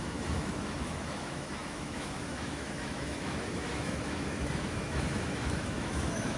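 Aster 180 book-sewing machine running at speed: a steady mechanical clatter with faint repeated knocks as signatures are fed in and thread-sewn.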